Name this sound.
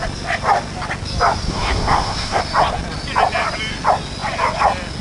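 dog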